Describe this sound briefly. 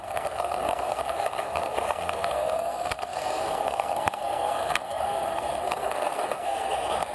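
Radio-controlled car driving over gravelly asphalt, heard from on board: its motor whines, rising and falling in pitch several times as it speeds up and slows, over a steady rush of tyre and gravel noise.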